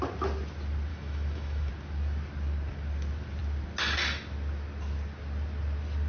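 A few light knocks, then one louder clatter of hard objects about three and a half seconds in, over a steady low hum.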